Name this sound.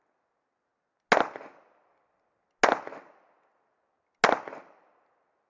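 pistol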